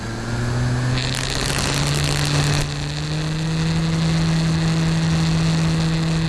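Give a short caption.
Radio-controlled model aircraft engine running.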